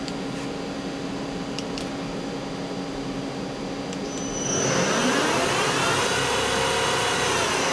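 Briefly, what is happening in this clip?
Nakamura lathe powered up with a steady hum.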